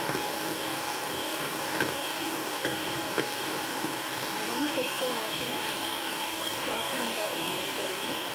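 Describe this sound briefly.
Electric hand mixer running steadily, its twin beaters whisking eggs into a froth in a plastic bowl, with a constant whine. Now and then the beaters click against the side of the bowl.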